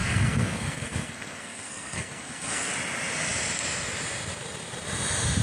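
Steady distant rush of a waterfall plunging into its pool. Gusts of wind buffet the microphone at the start and again near the end.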